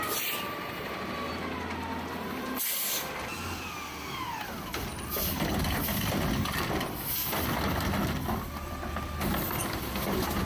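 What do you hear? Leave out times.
Front-loader garbage truck working its hydraulics.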